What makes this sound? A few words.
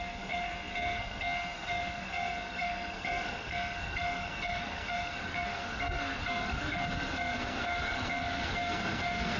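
crossing bell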